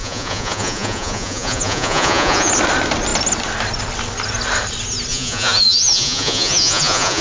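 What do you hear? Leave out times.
A swarm of bats squeaking, with a rush of flapping wings, in a cave.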